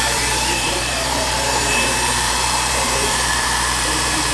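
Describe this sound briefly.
Corded electric hair clipper running with a steady buzz while its blade cuts through hair on the back and side of the head.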